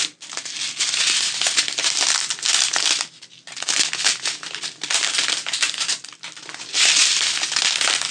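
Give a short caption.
Strips of small clear plastic diamond-painting drill bags crinkling and rustling as they are handled and turned, in irregular bursts with short pauses.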